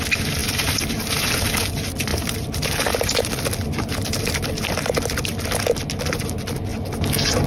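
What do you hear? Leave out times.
Silicone spatula stirring a thick, crumbly cake batter of buttery crumbs, yogurt and egg in a glass bowl: soft, quiet scraping and stirring, with a few light ticks scattered through.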